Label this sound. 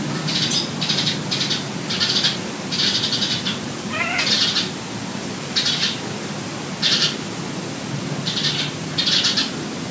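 cat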